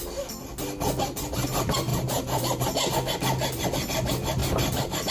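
Hand saw rasping back and forth through the hard shank of a cured Iberian ham leg. The strokes start about half a second in and grow louder, with the loudest stroke at the very end.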